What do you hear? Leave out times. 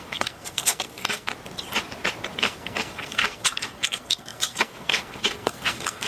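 Potato chips being bitten and chewed close to the microphone: a dense run of sharp, crisp crunches with short pauses between mouthfuls.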